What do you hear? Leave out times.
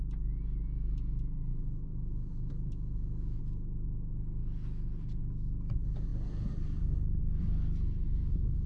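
Mercedes-Benz GLC 220d's four-cylinder diesel engine heard from inside the cabin.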